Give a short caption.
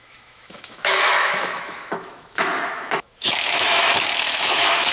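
Cordless impact wrench driving the screw of a C-frame press in repeated short bursts, pushing a worn U-joint's bearing caps out of a drive shaft yoke.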